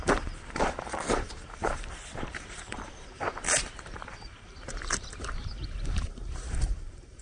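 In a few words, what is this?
footsteps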